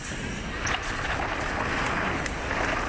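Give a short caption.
YT Tues downhill mountain bike rolling fast down a steep dirt in-run, its tyres on loose dirt and rock with scattered clicks and rattles.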